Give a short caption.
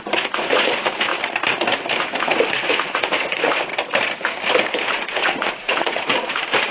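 Rainwater leaking through the ceiling, dripping and pattering steadily as a dense crackle of many small drops.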